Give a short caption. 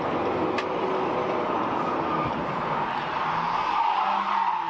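Moving car's road and engine noise as picked up by a dashcam, starting abruptly after a moment of silence.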